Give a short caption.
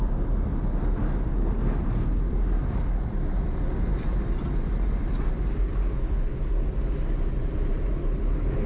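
Vehicle driving down a corrugated dirt track on let-down tyres: a steady, heavy rumble of road and running noise.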